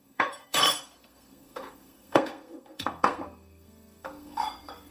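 Metal kitchen clatter: a stainless steel canister set down on the counter and utensils clinking in a crock as one is pulled out. About half a dozen separate knocks and clinks.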